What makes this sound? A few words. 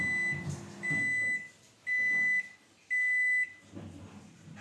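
microwave oven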